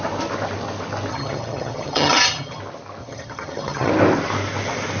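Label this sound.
pot lid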